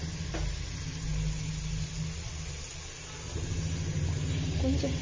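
Steady low motor-like hum, with two light knocks of a spoon against a mixer-grinder jar near the start as ginger-garlic paste is scooped out.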